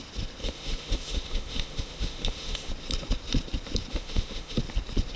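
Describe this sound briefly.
Footsteps walking over dry grass, with the knocking and rubbing of a body-worn camera: quick faint thumps and a few sharp clicks.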